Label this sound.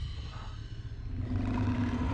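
rumble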